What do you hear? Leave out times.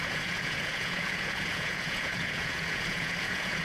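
Small cascade on a stream pouring over rocks into a shallow pool: a steady rush and splash of water.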